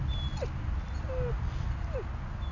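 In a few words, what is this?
dog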